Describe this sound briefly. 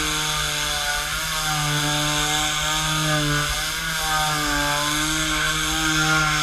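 Black & Decker Mouse detail sander (KA168K) running steadily while it sands a wooden tabletop. Its motor hum wavers slightly in pitch as it is pushed across the wood.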